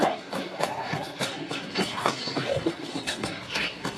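Indistinct voices with scattered knocks and thuds, with no one clear sound standing out.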